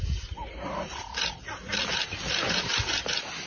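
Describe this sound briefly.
Lionesses growling low over a young antelope they have just caught.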